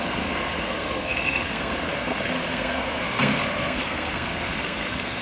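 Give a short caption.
A JR Freight EF210 electric locomotive and its container wagons passing.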